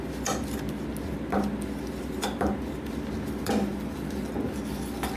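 Metal spoon clinking and scraping against a glass bowl while stirring a coconut-sugar, lime juice and fish sauce dressing until the sugar dissolves. About six soft, faint clicks come at uneven intervals.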